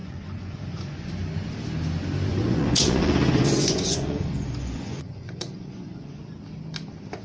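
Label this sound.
desoldering pump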